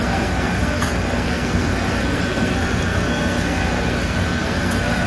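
Steady background hum with a faint steady tone. A couple of light clicks come through, about a second in and near the end, as small metal fuel-injector retaining clips are pulled off the fuel rail and set down on the plastic engine cover.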